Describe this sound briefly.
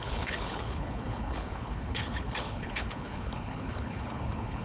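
Steady low vehicle rumble.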